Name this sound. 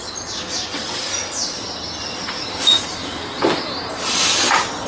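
birds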